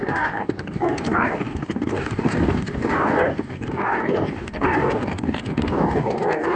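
A dog growling in rough, repeated bursts, about two a second, starting abruptly.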